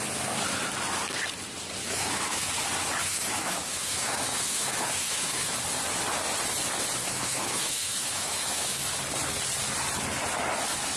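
Dry brush and branches rustling and scraping against a hiker pushing through dense scrub on foot, a steady crackling rustle.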